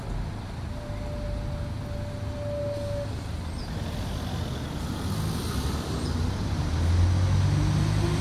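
Single-deck diesel bus driving past close by, its engine growing louder about six and a half seconds in as it draws level, with a rising whine near the end. A thin steady tone sounds for about two seconds, starting about half a second in.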